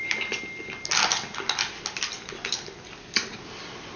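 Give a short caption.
Close-miked chewing and mouth sounds of a man eating.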